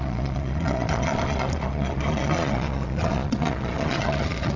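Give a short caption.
An engine runs steadily with a low, even hum.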